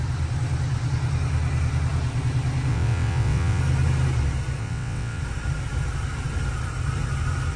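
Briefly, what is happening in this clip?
Carbureted GM Performance crate 350 small-block Chevy V8 idling steadily while it warms up after a cold start.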